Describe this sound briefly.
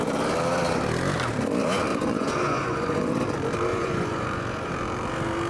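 Kawasaki dirt bike engine running under way, its pitch rising and falling again and again as the throttle is opened and closed.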